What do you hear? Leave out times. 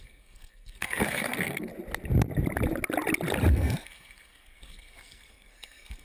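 Pool water splashing and churning right at the microphone as the camera dips in and out of the water. The sound comes in three long spells.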